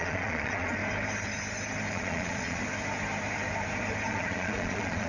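Wheat thresher running steadily as sheaves of cut wheat are fed into it: a constant low machine hum under an even rushing noise.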